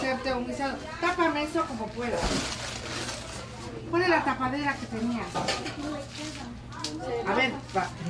Casa Hogar Hijos de la LUNA, Oaxaca, Mexico - Cocina
Cocinando para los hijos de la luna